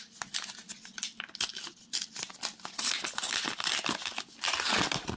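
A trading-card booster pack wrapper being crinkled and torn open: a run of irregular crackles, busiest from about two and a half seconds in.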